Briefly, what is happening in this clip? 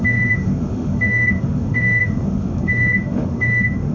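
Otis elevator car rising with a steady low hum.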